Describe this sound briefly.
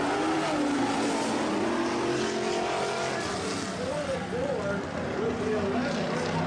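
A pack of street stock race cars' V8 engines running hard on a dirt oval, their pitch rising and falling as they ease off and accelerate through the turns.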